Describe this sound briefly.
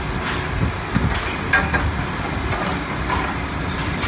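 Steel shipping-container doors being shut and latched.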